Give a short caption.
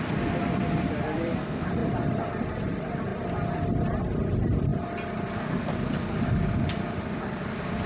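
Construction-site ambience at a railway station.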